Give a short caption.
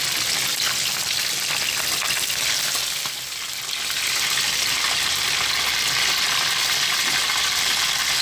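Whole tilapia shallow-frying in hot oil in a pan: a steady sizzle with dense crackling spatter.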